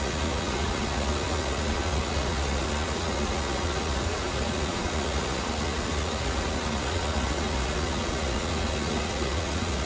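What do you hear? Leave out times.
Pink noise played through a sound system as a test signal for tuning the room's EQ: a steady, even hiss with a heavy low end.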